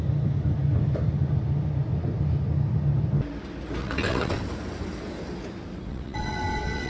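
DC Streetcar light-rail tram running, a strong steady low rumble heard from inside the car, which stops abruptly a little over halfway through. A brief sharp sound follows, then, from about two-thirds of the way in, the standing tram's steady high electrical tones, with a rising whine near the end.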